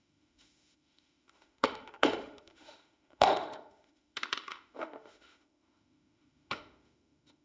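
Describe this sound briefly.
Kitchen utensils and cookware being handled: about ten irregular knocks and clinks, each ringing briefly.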